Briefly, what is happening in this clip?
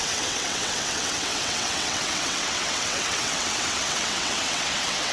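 Steady rushing of a mountain stream through a rocky gorge, even and unbroken.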